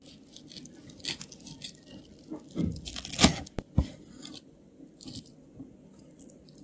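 Irregular crisp crunching and crackling from miniature food being worked, starting abruptly, with the loudest crunches a little past the middle.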